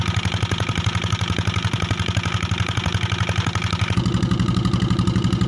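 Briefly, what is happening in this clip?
Old Petter diesel engine running steadily, driving a belt-driven irrigation water pump.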